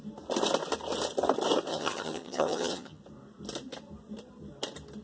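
Toy cars and trucks clicking and clattering against each other as a pile of them is rummaged through by hand, in uneven bursts.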